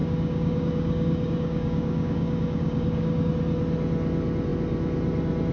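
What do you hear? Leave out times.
Front-load garbage truck's diesel engine running at a steady raised speed, heard from inside the cab.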